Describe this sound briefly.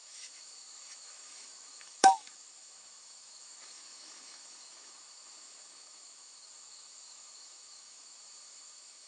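Crickets chirring steadily in a high, unbroken drone.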